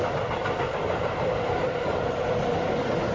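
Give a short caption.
Keihan 3000 series electric trains passing through stations at speed without stopping: a loud rolling rumble with wheels clattering over the rails, and a steady tone that slowly falls during the first pass.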